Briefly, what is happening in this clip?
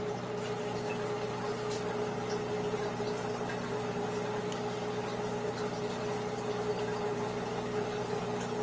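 Aquarium filter running: a steady hum under a constant trickle and bubbling of water, with faint ticks.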